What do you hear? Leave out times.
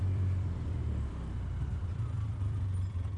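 Polaris Ranger side-by-side's engine running as it drives, a steady low drone whose pitch drops and rises a few times with the speed.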